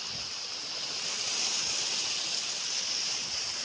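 Muddy floodwater rushing fast down an earthen channel in a steady, loud wash of noise, growing a little louder about a second in.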